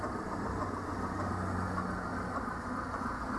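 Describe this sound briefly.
Steady machine-shop noise: a continuous mechanical rumble and clatter of machinery running.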